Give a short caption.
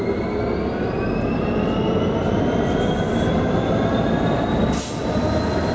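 DBS Class 66 diesel-electric locomotive pulling away with a loaded coal train, its two-stroke V12 engine opening up under load.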